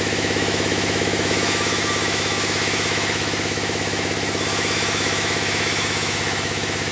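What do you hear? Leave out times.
Sawmill band saw running steadily while sawing logs into beams: a constant machine hum.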